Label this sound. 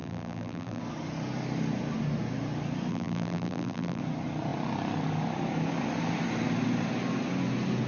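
vehicle engine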